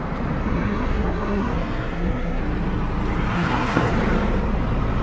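A stationary van's engine idling, heard from inside the cabin, under steady roadway traffic noise. The traffic noise swells as a vehicle passes about four seconds in.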